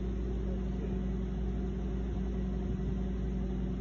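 Steady, unchanging low hum of an engine idling.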